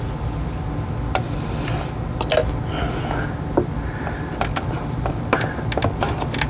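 Light plastic clicks and taps from handling PVC pipe and fittings on a pump strainer, with one sharper knock about two seconds in and a run of small ticks in the second half.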